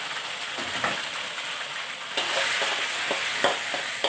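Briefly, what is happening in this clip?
Sambal paste sizzling in oil in a metal kadai while a steel spatula stirs it, scraping and tapping against the pan over and over.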